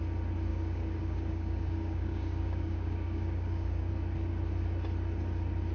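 Steady low machine hum with a faint constant tone above it, unchanging throughout.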